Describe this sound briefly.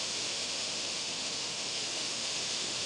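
Wind blowing through trees, the leaves rustling in a steady hiss with no gusts or breaks.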